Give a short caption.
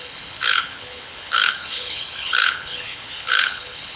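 Toco toucan calling.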